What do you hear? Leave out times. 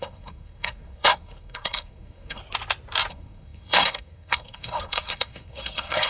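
Scattered clicks and taps of a hard plastic candy toy case being handled and pried at to open it.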